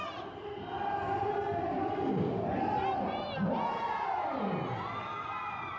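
Crowd cheering and shouting, many voices yelling at once without a break.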